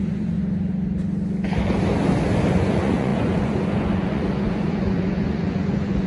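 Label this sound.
ocean waves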